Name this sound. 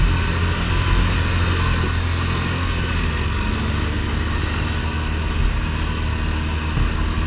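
ATV engine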